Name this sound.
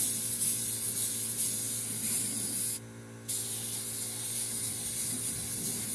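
spray gun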